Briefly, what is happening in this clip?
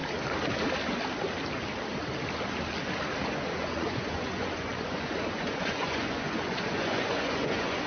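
Shallow river flowing over rocks: a steady rush of water, with a few faint splashes now and then.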